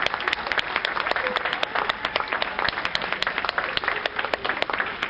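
Audience applauding, a dense patter of hand claps with many individual sharp claps standing out, steady throughout.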